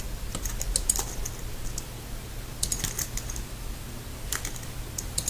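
Computer keyboard keystrokes and clicks, coming in small irregular clusters, over a steady low hum.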